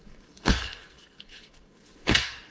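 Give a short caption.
A 12-inch Tramontina machete chopping into a thick stick of firewood held upright.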